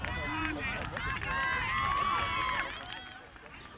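Several voices shouting and calling at once, overlapping. The calls are loudest in the middle and die away near the end.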